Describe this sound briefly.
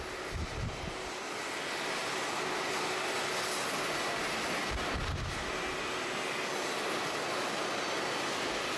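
Jet engines of a Japan Airlines Boeing 737-800 running at high thrust on its takeoff roll: a loud, steady roar. Strong wind buffets the microphone in irregular low rumbles throughout.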